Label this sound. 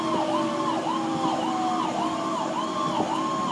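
siren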